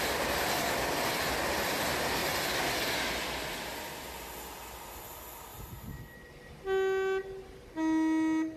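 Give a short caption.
Class 390 Pendolino electric train passing through the station without stopping.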